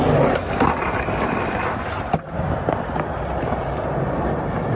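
Skateboard wheels rolling over smooth concrete with a steady rumble, broken by a few sharp clacks of the board, the loudest about two and a half seconds in.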